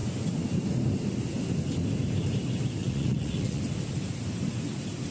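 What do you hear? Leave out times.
Thunderstorm.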